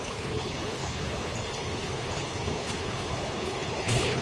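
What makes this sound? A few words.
freight train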